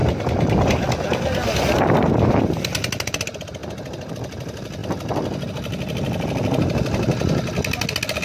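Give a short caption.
Boat engine running with a fast, even knocking rhythm, under wind and water noise.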